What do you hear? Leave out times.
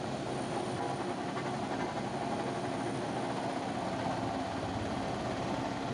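Coach bus diesel engine running as it climbs a gravel road.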